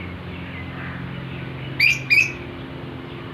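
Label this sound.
lovebird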